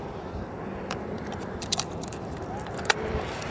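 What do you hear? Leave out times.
Surf breaking on a beach, with a steady rumble of wind on the camcorder microphone and a few sharp clicks.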